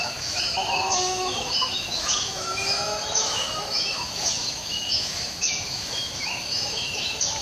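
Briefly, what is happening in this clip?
Village morning ambience: many small birds chirping over a steady high-pitched drone.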